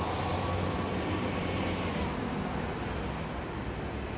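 City street traffic: a passing car's tyre hiss, loudest in the first two seconds and then fading, over the steady low engine drone of a city bus pulling into the intersection.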